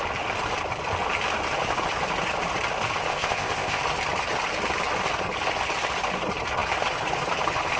Śródmieście Północne, Warszawa - Fontanna Palac Kultury i Nauki (b)
Fontanna Palac Kultury i Nauki (b), Warszawa